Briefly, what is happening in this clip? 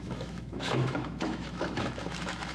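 A cardboard trading-card hobby box being opened by hand and its packs pulled out: scattered rustling and taps.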